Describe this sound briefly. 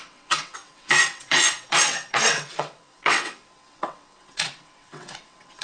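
Chef's knife chopping rosemary and red chili on a plastic cutting board.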